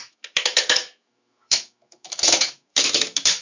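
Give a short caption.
Small magnetic balls clicking and clattering as they snap together onto a magnetic-ball structure.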